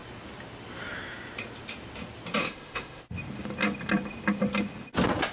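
Small, sharp, irregular metal clicks and scrapes of a tiny screwdriver turning a screw in a wooden dresser drawer, starting about one and a half seconds in and coming a few times a second.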